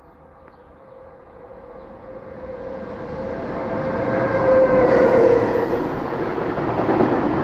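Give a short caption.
Freight train passing close by on the main line.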